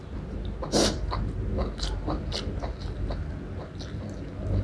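Close chewing of a mouthful of food: wet mouth clicks and smacks, with one sharper smack about a second in.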